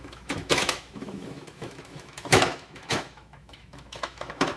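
Plastic Barbie pop-up camper toy being pulled open, its roof section lifted and unfolded: a string of sharp plastic clicks and knocks, the loudest about two and a half seconds in.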